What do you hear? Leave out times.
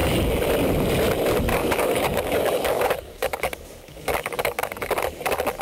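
Loud steady rushing of wind and wheels as a drift trike speeds downhill.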